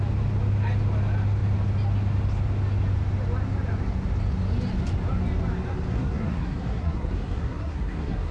Soundscapes > Urban
AMB-BusInterior,Engine,Walla-Pokhara,Nepal-16Jul2025-0944H
Interior sound of a long distance bus on a highway road in Nepal. Recorded with iPhone 14 Pro internal microphone.